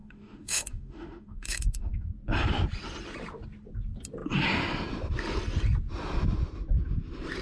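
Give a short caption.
A person breathing hard in a series of heavy puffs while fighting a big fish on rod and reel, with some scraping in between.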